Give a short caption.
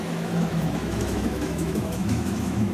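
Street traffic: engines idling and running steadily.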